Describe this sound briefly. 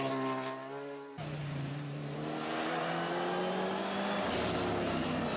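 Rally cars' engines revving hard past the microphone one after another, the pitch climbing and dropping with each gear change, with tyres squealing through the corners. The sound changes abruptly several times as one car gives way to the next.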